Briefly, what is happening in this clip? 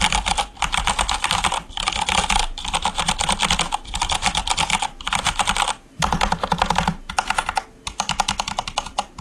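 Typing on a Durgod Fusion 65% mechanical keyboard with Cherry MX Red linear switches and PBT double-shot keycaps in a plastic case: fast, continuous runs of key clicks.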